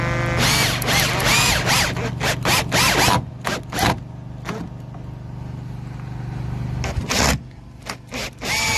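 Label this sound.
power saw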